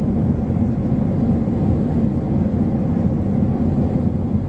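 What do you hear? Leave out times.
Airbus A320 cabin noise heard from a window seat over the wing: the engines and rushing air make a loud, steady, low-pitched rumble that doesn't change.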